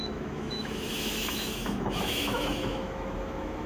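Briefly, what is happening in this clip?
Colour office copier starting a copy job: a few short faint beeps and clicks.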